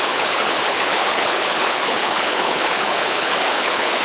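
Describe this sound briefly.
Small waterfall, a stream cascading over large boulders: a steady, loud rush of water.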